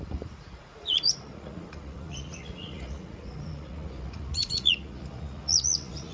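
Yellow-cheeked tit calling: short, high, downward-slurred chirps in three bursts, one note-pair about a second in, a quick run of four about two-thirds through, and two more near the end.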